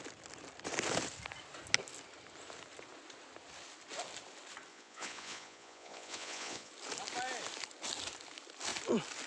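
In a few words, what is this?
dry leaves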